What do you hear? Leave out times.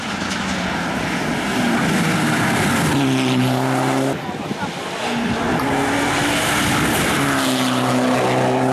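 Hill-climb race car engines driven hard, one car after another.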